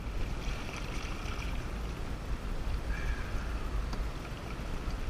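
River current rushing and gurgling past a canoe's bow in a shallow riffle, with a steady low rumble underneath.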